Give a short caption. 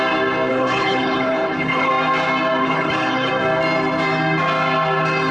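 Church bells of Bern's Heiliggeistkirche, the church by the station, ringing together in a continuous peal. Several bells overlap, each stroke ringing on into the next.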